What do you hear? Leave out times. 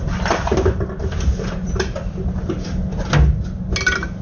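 Metal two-stroke engine parts being handled and fitted together on a workbench: scattered clicks and knocks over a steady low workshop hum.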